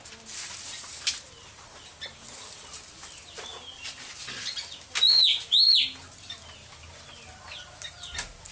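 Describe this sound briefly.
A rattan strand rustling and scraping as it is pulled by hand and wrapped tight around a bamboo joint.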